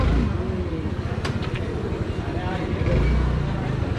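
Busy street-market bustle: background voices chattering, with a low rumble of motor traffic that swells near the start and again about three seconds in.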